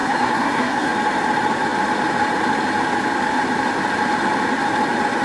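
Small helicopter running on the ground after landing, its engine and rotor giving a steady drone with a few held tones.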